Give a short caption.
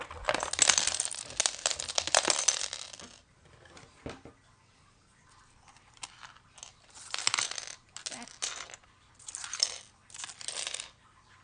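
Plastic Lego bricks poured out onto a hard wooden floor in a loud clattering rush.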